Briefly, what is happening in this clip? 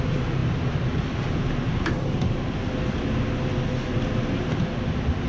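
Steady mechanical hum and rumble with a constant low tone, the running noise of ventilation or kitchen equipment. A few light clicks and taps break in from time to time.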